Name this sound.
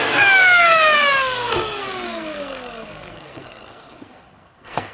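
biscuit joiner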